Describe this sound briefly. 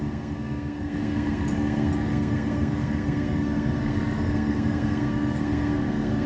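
Jet airliner cabin noise in the climb after take-off: a steady engine drone with two strong low hums over a constant rush of air, heard inside the cabin.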